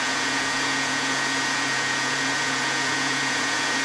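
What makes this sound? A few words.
stepper motor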